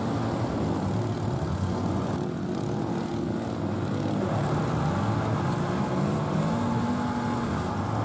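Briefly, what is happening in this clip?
ATV and car engines revving up and down over and over, several rising and falling revs overlapping as the vehicles spin through snow.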